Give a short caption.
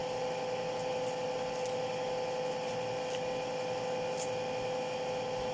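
A steady mid-pitched electrical hum, unchanging throughout, with faint scattered ticks and light crackles as pomelo flesh is pulled apart by hand.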